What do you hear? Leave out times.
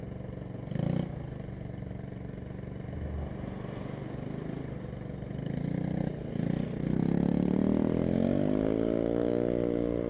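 Heavy diesel trucks running close by as they creep past one after another, over a steady idling engine.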